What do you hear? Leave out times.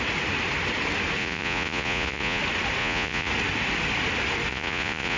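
Water from a stone fountain splashing steadily as it spills over the rim of its basin into the pool below.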